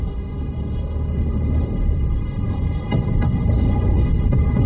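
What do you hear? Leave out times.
Skoda Superb 3's factory alarm sounding through the car's own horn.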